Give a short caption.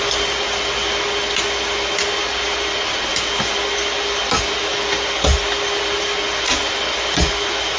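About a dozen sharp, irregular clicks and snaps of latches and parts being handled inside an open Dell rack server chassis, over a faint steady hum.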